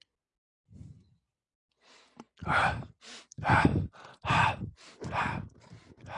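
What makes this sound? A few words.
human voice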